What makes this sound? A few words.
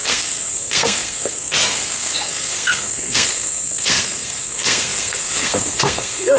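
machete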